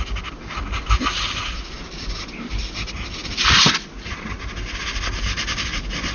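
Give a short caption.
Coloured pencil scratching softly on paper as it colours in small areas over a dye-and-oil-pastel print, with a few short, louder strokes.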